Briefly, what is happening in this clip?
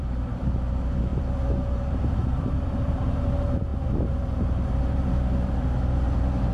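Hamm 3410 single-drum soil compactor's diesel engine running steadily as the roller drives over gravel, a deep, even drone.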